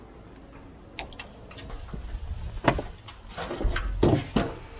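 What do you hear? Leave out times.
Scattered knocks and clatter of an aluminium stepladder being climbed down and moved.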